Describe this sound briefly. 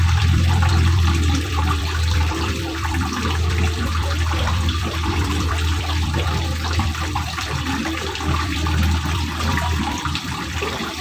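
Water running down the face of a stone water-wall fountain and splashing steadily into its small pond basin.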